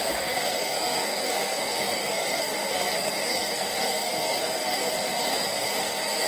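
MSR Simmerlite pressurized liquid-fuel stove, converted to burn denatured alcohol through a lathe-turned jet, running at full flame with a steady hiss under a lidded pot of water at the fish-eye stage of boiling.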